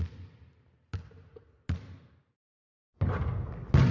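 A basketball bouncing three times on a hardwood floor, each bounce sharp with a short ringing tail. After a pause, a denser sound starts about three seconds in and ends in a loud hit near the end.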